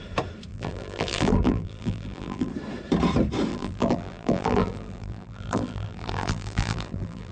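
A string of uneven knocks and clunks as an old ACDelco starter motor is worked loose and pulled out from under a Duramax diesel truck.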